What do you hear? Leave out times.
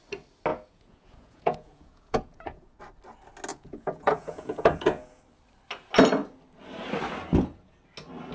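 Metal clanks and clicks of a pipe wrench working the large centre nut of a steel van swivel seat adapter, loosening the overtight pivot so the seat turns more easily.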